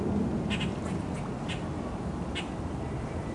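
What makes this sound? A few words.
squirrel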